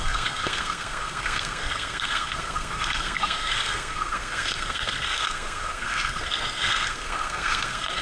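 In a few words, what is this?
kayak paddle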